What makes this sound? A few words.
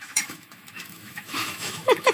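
laughter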